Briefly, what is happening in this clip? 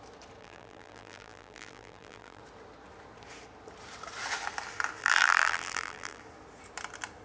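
A cardboard box of dry spaghetti being opened and handled, and dry spaghetti rattling and clattering as it is dropped into a pot of boiling water. It comes in several bursts.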